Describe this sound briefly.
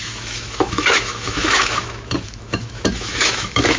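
Hands kneading, stretching and squishing slime in a plastic dish, making a quick run of wet clicks and pops.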